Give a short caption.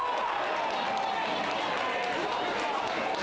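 Men's voices shouting and calling across a football pitch, over a steady background haze of open-air ground noise.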